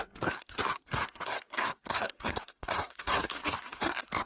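A green plastic hand scoop scraping and digging into dry, stony dirt, in quick repeated strokes of about three a second.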